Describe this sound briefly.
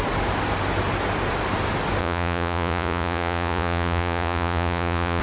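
Steady rushing outdoor background noise.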